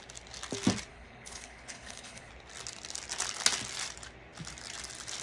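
Thin clear plastic bag crinkling and rustling as hands pull it off a water bottle, with a couple of louder crackles about a second in and past the middle.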